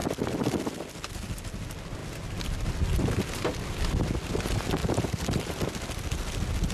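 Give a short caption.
Heavy wind-driven rain from a tornadic thunderstorm, with many sharp drops pattering on the car and wind gusts rumbling on the microphone.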